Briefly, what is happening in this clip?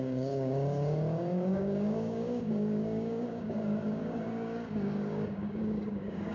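Rally cars driven hard through a tight cone-and-tyre slalom, one after another.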